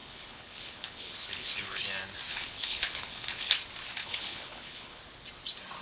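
Sewer inspection camera's push cable being fed down the line by hand: irregular strokes of rubbing and scraping, with a few sharp clicks.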